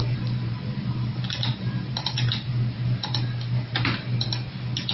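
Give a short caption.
Computer mouse clicking, a few sharp clicks in short quick clusters, over a steady low hum.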